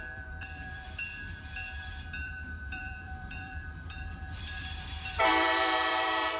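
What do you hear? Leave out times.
Wheeling & Lake Erie freight train led by EMD GP35 and SD40-2 diesel locomotives.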